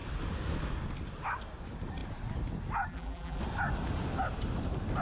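Wind buffeting the microphone over beach surf, with a handful of short, high calls about one and a half, three, four and five seconds in.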